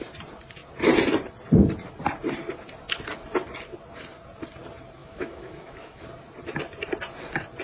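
Close-up eating sounds: a loud slurp of noodles about half a second in, a sharp thump just after, then chewing and small clicks of chopsticks against the bowl.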